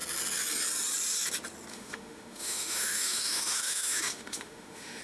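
A Mora knife blade slicing through a hand-held sheet of printer paper in two long, hissing cuts, the second starting about two and a half seconds in. It is an edge test on a new knife, and the cut is rough enough that the owner wonders whether the edge isn't perfect.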